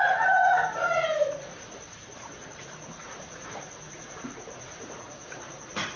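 A short pitched animal call, about a second and a half long, in a few pieces and falling in pitch at the end, over a faint, steady, high insect trill. Two sharp clicks near the end.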